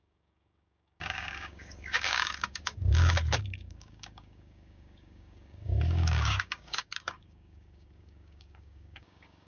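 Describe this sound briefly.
Car tyre rolling over silicone pop-it fidget toys and crushing them, in several separate passes.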